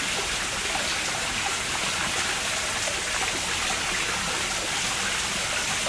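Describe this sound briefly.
Water from a Japanese garden water wheel and its stream, splashing and trickling steadily.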